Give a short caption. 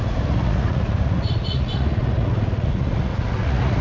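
City street traffic heard from a moving motorbike: a steady low rumble of engine and wind.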